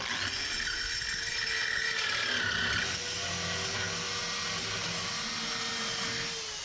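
Rotary tool with a rotary burr file grinding out engine mounting holes to lengthen them into adjustment slots. It spins up at the start, runs steadily with a rasping grind as the burr cuts, and begins to wind down near the end.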